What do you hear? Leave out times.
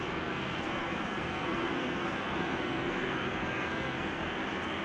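Boeing 747-8's four GEnx jet engines running at idle as the airliner taxis.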